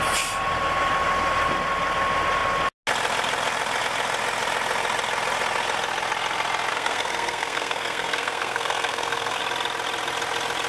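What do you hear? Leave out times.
Detroit Diesel Series 60 12.7 L inline-six turbo diesel of a 1994 Peterbilt 377, running as the truck moves.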